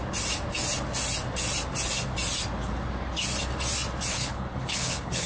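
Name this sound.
spray paint can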